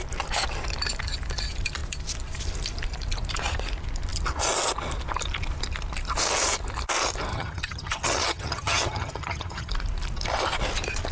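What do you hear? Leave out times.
Close-miked slurping and chewing of saucy cheese fire-chicken instant noodles.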